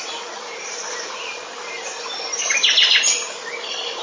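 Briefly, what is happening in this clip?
Eurasian golden oriole singing.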